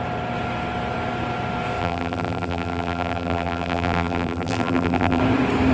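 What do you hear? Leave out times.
Interior of an MTR M-train subway car standing with its doors shut: a steady hum of ventilation and onboard equipment with faint held tones.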